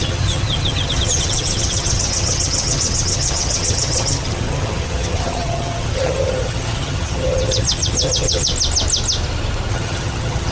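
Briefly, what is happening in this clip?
Outdoor ambience.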